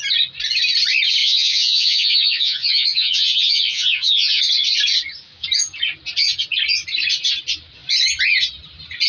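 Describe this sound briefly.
Budgerigars chattering.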